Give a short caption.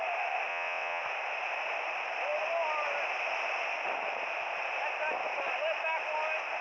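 Steady rush of whitewater rapids churning around a raft, with small splashes now and then.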